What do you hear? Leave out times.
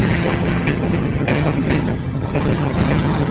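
Freight train of covered hopper cars rolling past close by. Its steel wheels clack over the rail joints under a steady heavy rumble and rattle.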